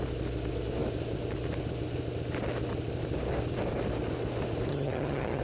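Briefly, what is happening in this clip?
Snowmobile engine running steadily while riding along a snow trail: a low, even drone with a few short knocks from bumps in the trail, and wind on the microphone.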